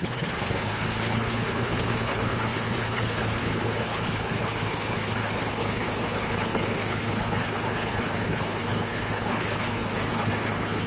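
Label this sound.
tractor engine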